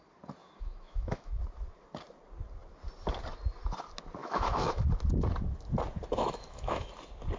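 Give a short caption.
Hiking-boot footsteps scuffing and crunching on rock and grit as a hiker picks his way down a steep slope.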